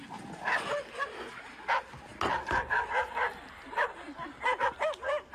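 Dogs barking at each other across a metal fence, a rapid run of short barks that cuts off suddenly near the end.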